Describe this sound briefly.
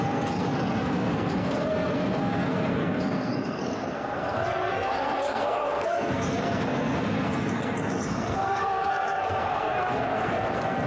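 Live game sound in a large hall: a basketball dribbling on the wooden court under continuous voices from the players and the stands.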